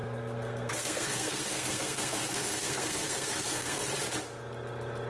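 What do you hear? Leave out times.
Lorenz LO15 electromechanical teletype printing on a test run after cleaning and oiling: a rapid mechanical clatter of typing and carriage action in several runs, with short pauses between them in which the machine's motor keeps up a steady low hum.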